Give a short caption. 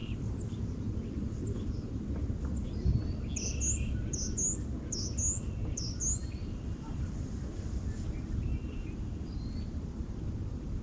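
Thin lake ice singing.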